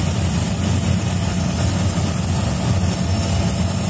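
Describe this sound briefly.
Cessna 208B Grand Caravan's Pratt & Whitney PT6A turboprop engine and propeller running steadily at low power while taxiing, heard inside the cabin as a loud, even drone.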